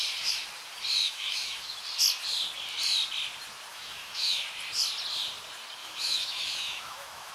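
Birds chirping in short, repeated phrases, about one a second.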